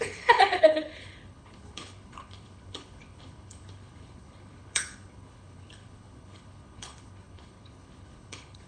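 In-shell sunflower seeds being cracked between the teeth and chewed: scattered sharp cracks about a second apart, with one louder crack about five seconds in.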